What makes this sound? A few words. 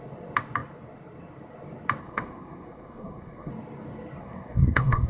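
pushbutton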